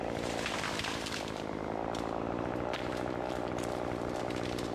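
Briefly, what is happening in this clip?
Chainsaw work.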